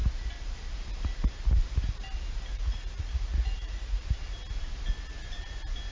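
Irregular low thumps and rumble on the camera's microphone, as from the camera being carried while walking, with a few faint, brief high tones in the background.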